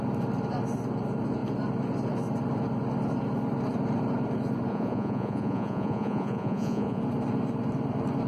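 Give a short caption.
Running noise of a passenger train heard from inside the carriage as it crosses a steel railway bridge: a steady rumble with faint hums and a few light clicks.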